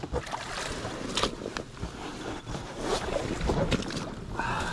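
Water splashing and sloshing, with wind on the microphone and scattered sharp clicks. A brief wavering tone comes near the end.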